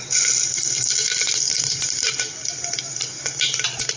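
Whole spices, including cumin seeds and cinnamon, sizzling and crackling in hot oil in the bottom of a pressure cooker. The crackle starts a moment in, as the spices hit the oil, then thins out and dies away near the end.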